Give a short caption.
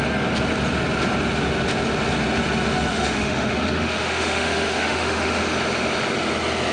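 Diesel engine of a Kato SR-250R rough-terrain crane running steadily under load while it hoists bulk bags, its engine note shifting down and up a few times as the lift is worked.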